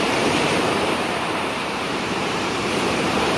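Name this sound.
water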